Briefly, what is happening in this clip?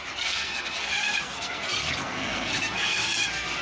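A large flock of cockatoos screeching continuously, many harsh calls overlapping into a steady din.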